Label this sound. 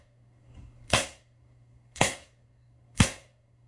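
airsoft pistol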